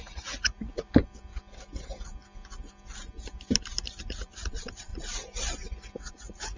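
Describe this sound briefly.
Small paint roller worked back and forth over a wooden board, making short rubbing strokes.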